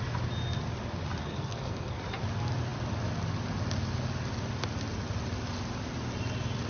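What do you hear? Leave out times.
Sturgeon pieces grilling in a wire basket over charcoal: faint sizzling with scattered sharp crackles and pops from the coals.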